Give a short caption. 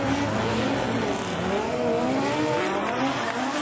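Legends race cars doing donuts, their Yamaha motorcycle engines revving up and down over and over, with tyre squeal as the rear tyres spin.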